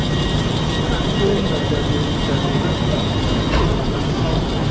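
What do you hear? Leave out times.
Underground railway platform ambience.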